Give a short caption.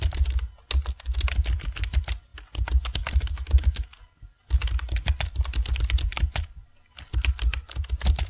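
Typing on a computer keyboard.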